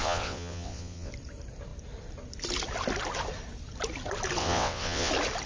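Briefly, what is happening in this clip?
Shallow creek water sloshing and splashing in a few uneven bursts, as someone wades and works through it by hand while net fishing.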